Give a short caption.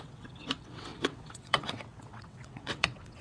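Crunchy raw cucumber being bitten and chewed close to the microphone: irregular clusters of crisp crunches with short pauses between them.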